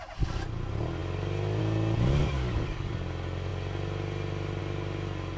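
Electric hair clippers buzzing steadily on a dog's fur. The buzz starts with a click about half a second in, and its pitch wavers briefly about two seconds in.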